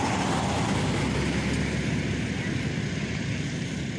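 Radio-controlled model helicopter in flight, its rotor and motor running steadily and slowly getting fainter.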